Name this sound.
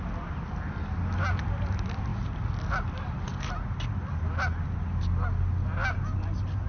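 waterfowl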